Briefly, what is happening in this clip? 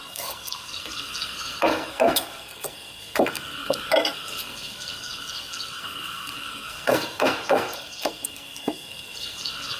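Wooden mallet striking a wood chisel to cut a mortise in a timber board.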